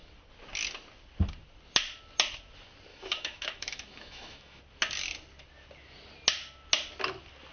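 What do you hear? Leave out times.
Sharp metallic clicks and clinks of hand tools on car engine bolts.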